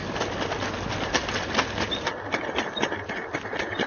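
Irregular clicks and knocks of footsteps on a wooden boardwalk, over a background hiss that drops away a little past halfway.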